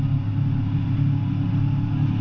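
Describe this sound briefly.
Kawasaki ER-6n's parallel-twin engine running under load as the motorcycle rides along, heard from on the bike.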